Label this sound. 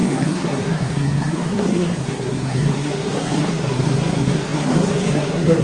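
cat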